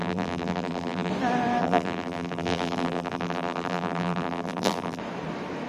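Street ambience of steady road traffic, with a brief pitched sound about one and a half seconds in and a sharp click about four and a half seconds in.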